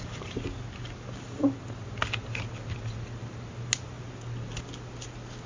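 Stiff Silly Putty being stretched and folded by hand: faint, scattered clicks and pops as the putty pulls and snaps apart, with one sharper click about three and a half seconds in.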